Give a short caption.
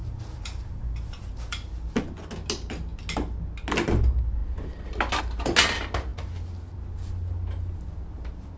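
Painting tools and a rag being handled and put down: a run of knocks, clinks and rustles.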